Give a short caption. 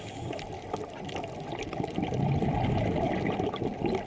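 Scuba diver breathing through a regulator underwater.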